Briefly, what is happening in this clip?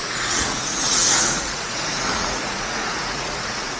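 Black Sea waves breaking and washing onto the shore in repeated hissing surges, with wind rumbling on the microphone.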